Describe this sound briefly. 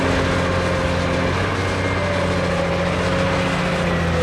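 Cat 385C hydraulic excavator's diesel engine running steadily at work.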